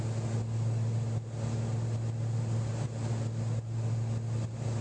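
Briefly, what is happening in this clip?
Cessna 402's twin piston engines and propellers running steadily in flight, a loud, even low drone heard from inside the cabin.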